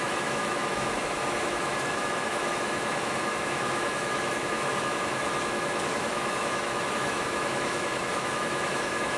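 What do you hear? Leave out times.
Timesaver 37-inch single-head wide belt sander running with nothing on its conveyor bed: a loud, steady machine drone with a high, even whine on top.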